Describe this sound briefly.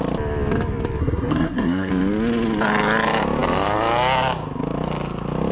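Dirt bike engine running close up, its pitch rising and falling as the throttle is opened and backed off while riding.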